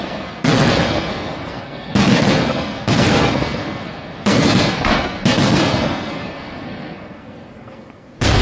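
Aerial firework shells bursting in a display finale: about eight loud bangs at uneven spacing, each dying away over a second or so, with a quieter gap of nearly three seconds before a last burst near the end.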